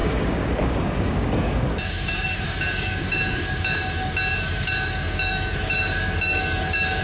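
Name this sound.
train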